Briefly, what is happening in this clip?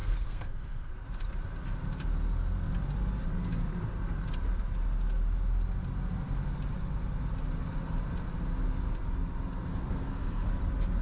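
Mahindra Bolero diesel SUV heard from inside the cabin cruising at about 80 to 90 km/h: a steady engine drone with road and tyre rumble.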